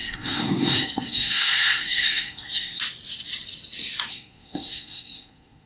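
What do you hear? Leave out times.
A sheet of 15 cm origami paper rustling and crinkling as it is folded and creased by hand.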